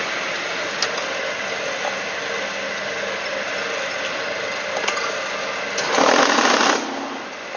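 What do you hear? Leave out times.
QTJ4-26A concrete block making machine working through a cycle: scattered sharp metal knocks and clanks.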